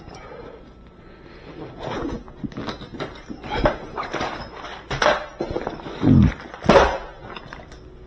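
Handling noise and sharp knocks as the grille panel of a Sub-Zero built-in refrigerator is taken off: three knocks in the second half, the last one the loudest.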